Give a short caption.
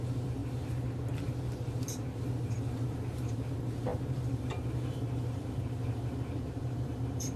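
A handful of faint, scattered metal clicks and taps from an Allen key being turned to tighten a bicycle dropper post, over a steady low hum.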